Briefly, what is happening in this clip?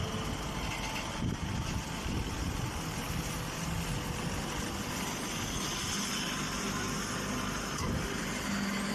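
Hay baler machinery running with a steady mechanical hum and a few short knocks.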